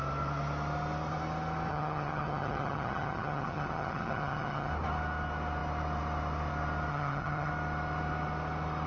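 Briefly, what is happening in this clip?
Formula Renault 2.0 race car's 2.0-litre four-cylinder engine running under load from the cockpit, its pitch rising and falling with the throttle.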